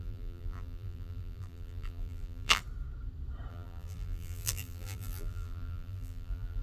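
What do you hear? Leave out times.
A few light clicks and taps of small objects being handled.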